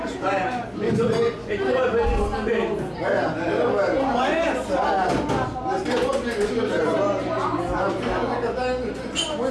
Funchal, rua do Seminario - snack bar atoca
having coffee at the atoca snack bar in one of the back streets of Funchal.